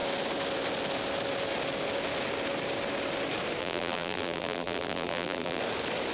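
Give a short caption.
2008 Yamaha R6's inline-four engine at steady highway cruise.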